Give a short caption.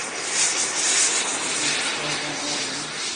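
Scale model F9F Panther's small turbine jet engine at full power for take-off.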